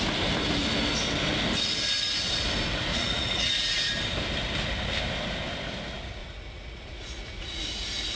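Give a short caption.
CP 1900-series Alsthom diesel-electric locomotive running light while shunting.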